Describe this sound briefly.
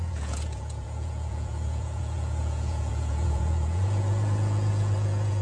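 Car engines revving, their pitch sweeping sharply up and down several times.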